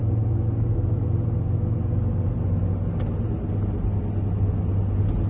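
Steady drone of a car driving on a paved road, heard from inside the cabin: engine and tyre noise with a strong low hum.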